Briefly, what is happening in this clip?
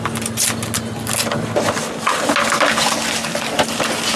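Plastic pantry storage canisters and food packaging being handled on a countertop: irregular clicks and knocks of lids and containers, with some crinkling.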